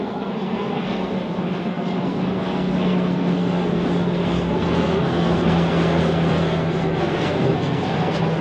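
Grob G 120TP turboprop trainer, a Rolls-Royce 250 turboprop turning its propeller, flying a slow pass with flaps and landing gear down. A steady propeller and engine hum slowly grows louder, its pitch sinking slightly in the second half.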